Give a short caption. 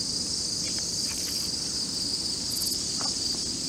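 Steady high-pitched chorus of crickets and other insects.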